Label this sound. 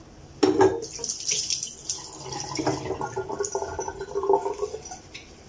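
shaving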